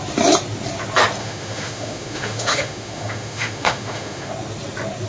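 Cumin seeds, a green cardamom and a clove frying in hot oil in a kadai: a faint sizzle with scattered sharp crackles and pops from the spluttering seeds, the loudest about three and a half seconds in.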